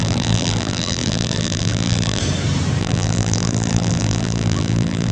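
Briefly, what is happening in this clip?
Forest ambience.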